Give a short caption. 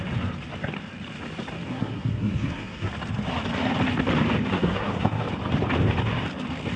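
Mountain bike ridden down a wet, muddy trail: tyres churning over mud and rock with a constant clatter of chain and frame.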